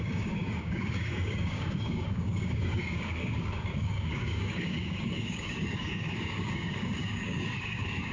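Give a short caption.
Double-stack intermodal well cars of a CSX freight train rumbling past on the rails. The wheel-on-rail noise is loud and steady.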